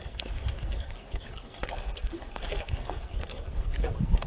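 Steady low rush of water noise from a nearby waterfall, mixed with wind on the microphone, with scattered small splashes and clicks as a brook trout is handled in a landing net in shallow water.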